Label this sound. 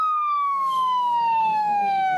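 siren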